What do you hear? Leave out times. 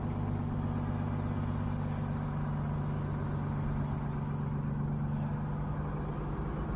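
Diesel engines of semi-trucks idling close by, a steady low rumble that holds even throughout.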